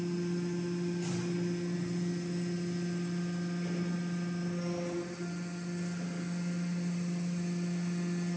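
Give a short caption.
Hydraulic power unit of a 1200-ton four-column hydraulic press running with a loud, steady hum as the slide moves slowly down.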